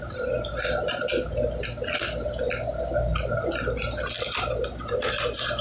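Paper instruction sheet and plastic packaging being handled and unfolded, giving irregular crinkles and small clicks over a faint steady hum.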